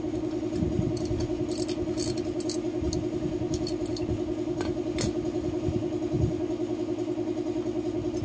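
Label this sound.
machine hum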